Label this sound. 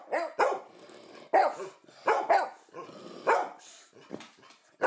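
dog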